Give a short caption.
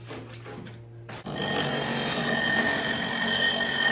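Bench grinder grinding a piece of metal: a loud, steady screech with high ringing tones.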